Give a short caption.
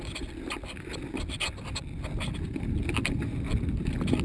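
Mountain bike ridden down a snowy, rough forest trail: wind rumbling on the camera microphone, with the bike rattling and clicking over bumps.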